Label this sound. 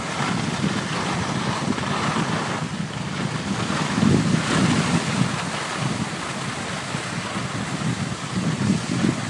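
wind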